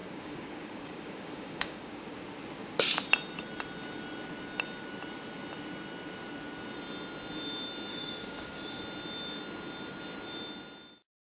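Electric buzzer sealed inside a bell jar, over a steady low hum: a few sharp clicks as the tubing clamp is released about three seconds in, then the buzzer's thin steady whine comes through. From about seven seconds it gains higher overtones as air flows back into the jar and carries its sound again.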